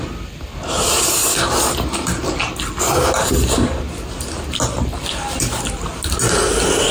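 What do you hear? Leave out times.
Two people slurping and chewing spicy instant noodles close to the microphone, with a few hissing slurps.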